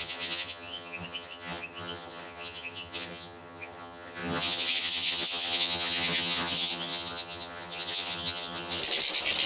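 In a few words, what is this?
goldfinch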